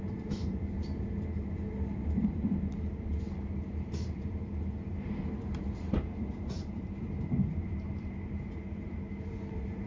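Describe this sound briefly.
Cabin noise inside a moving Class 444 Desiro electric multiple unit.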